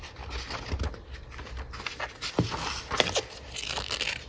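Magazine pages being handled and turned: faint rustling with a few scattered soft ticks of paper, clearest past the middle.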